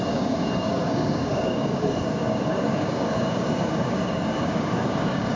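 Bombardier CRJ900 regional jet's two rear-mounted turbofan engines running at taxi power: a steady rush of engine noise with a steady whine held over it.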